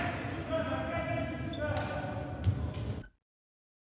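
Futsal game sound in a sports hall: players' voices and a held shout, with a few sharp ball strikes on the court. The sound cuts off abruptly near the end.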